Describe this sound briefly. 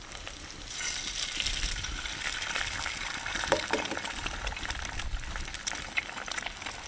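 Quail eggs frying in oil in a hot cast-iron skillet.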